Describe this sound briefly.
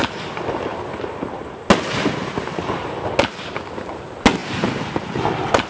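A T-Sky Feasting Fury 12-shot 500-gram aerial firework cake firing.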